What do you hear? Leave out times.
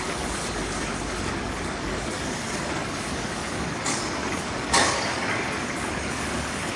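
Paper bag making machine running.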